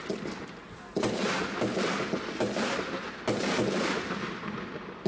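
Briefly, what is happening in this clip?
Rubro Event Immortal Gold fireworks battery firing shot after shot.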